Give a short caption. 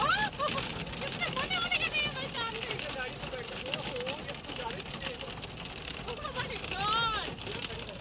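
Hail and heavy rain drumming on a car's roof and windscreen, heard from inside the car as a dense, continuous clatter of small impacts. Voices call out now and then over it.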